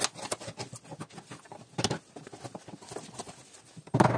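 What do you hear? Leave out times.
Wood carving chisels and gouges pushed by hand through a block of wood: an irregular run of scraping cuts and small clicks, with a few louder knocks.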